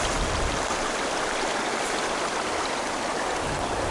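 Small mountain creek flowing: a steady, even rush of running water.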